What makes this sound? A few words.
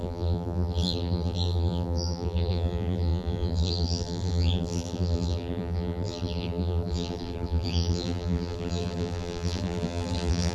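bird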